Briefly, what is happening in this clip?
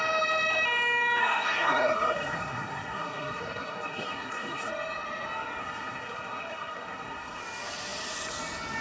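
Police car two-tone siren, switching back and forth between two pitches.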